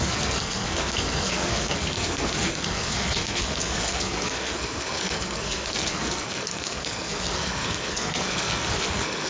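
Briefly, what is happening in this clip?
Steady rain falling, with many sharp, close drop impacts over an even hiss.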